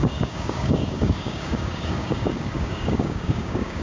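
A motorbike being ridden along a road, heard from the rider's position: engine running with road noise, broken by irregular low thumps.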